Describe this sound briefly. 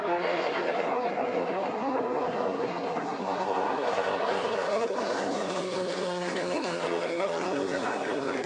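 Several solo racing motorcycles running flat out on a sand beach track, engines revving hard through the turns.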